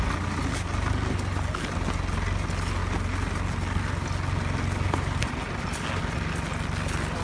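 Horse walking on grass, its hoof steps faint, over a steady low hum.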